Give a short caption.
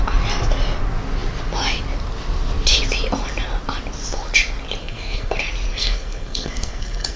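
A boy whispering close to the microphone in short bursts, ASMR-style.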